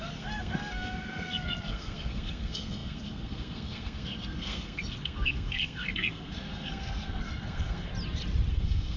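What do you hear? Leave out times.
Outdoor birdsong: many short chirps from small birds throughout.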